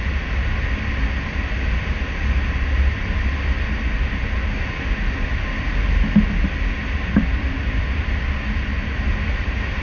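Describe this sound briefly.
The cruise ship Serenade of the Seas under way at sea, heard from its aft balcony.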